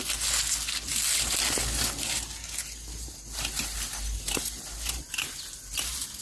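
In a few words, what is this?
rustling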